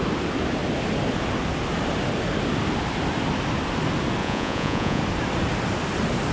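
Whitewater pouring through the spill gate of a river anicut (weir): a steady, loud rush of falling, churning water.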